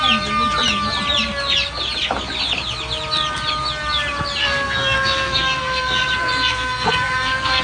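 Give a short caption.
Flock of young chickens calling without pause while they feed: many short, high, falling peeps overlap with clucks. A steady droning tone that slowly shifts in pitch runs underneath.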